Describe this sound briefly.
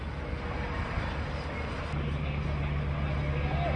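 Indistinct voices over the steady low rumble of a running engine.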